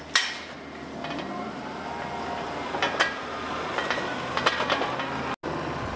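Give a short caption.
John Deere compact track loader running and moving with a load of small square hay bales on its bale grapple: engine and hydraulic whine that rises and grows louder.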